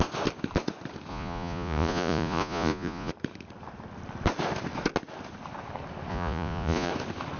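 A 500-shot aerial firework cake firing: about a dozen sharp bangs at uneven intervals, with a hiss of burning stars between them. The bangs thin out toward the end, the last coming about a second before it.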